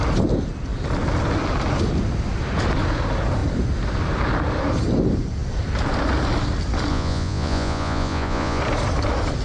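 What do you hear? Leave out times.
Mountain bike riding fast down a dirt trail: a steady rush of tyre noise and wind buffeting the helmet-camera microphone, with a deep rumble underneath. The noise dips briefly a couple of times.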